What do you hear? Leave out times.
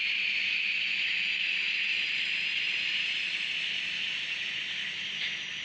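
Simulated electric-locomotive sound from a ZIMO MS500 sound decoder, played through the tiny 12 x 8 x 5 mm loudspeaker of a Fleischmann N-gauge ÖBB class 1010 model as it runs.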